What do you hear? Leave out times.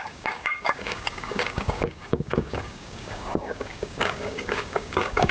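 A wooden spoon clinking and scraping in a glass dish of creamy milk dessert, mixed with chewing of the mouthfuls: many short sharp clicks in quick, irregular succession.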